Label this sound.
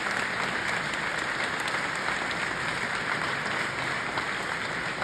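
applause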